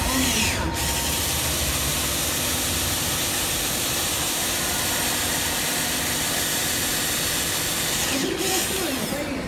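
Cordless drill running steadily as it bores through a liftgate glass hinge. The motor eases off briefly about a second in and again near the end.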